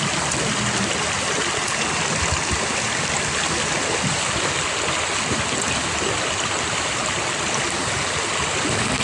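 Shallow river running over stones and gravel, a steady even rush of water.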